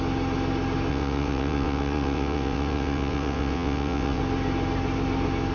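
Tow truck engine running at a steady speed, a constant hum that holds one pitch throughout.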